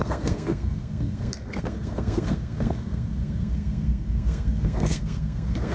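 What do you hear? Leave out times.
A puppy squirming against a sweatshirt, with rustling of cloth and small scattered noises from the pup, over a steady low hum.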